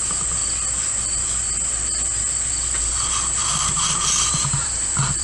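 Steady high-pitched trilling of insects, likely crickets, over a faint low rumble, with a brief knock near the end.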